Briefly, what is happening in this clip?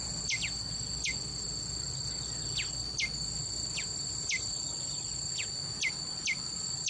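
A steady, high-pitched drone of insects.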